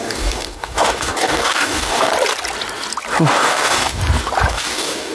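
Feet wading through a shallow stream, water splashing and sloshing around the legs in irregular bursts, with a louder wash of splashing a little past the middle.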